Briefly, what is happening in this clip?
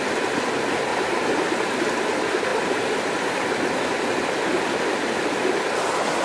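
Shallow stream rushing and splashing over rocks in a steady, dense rush of water.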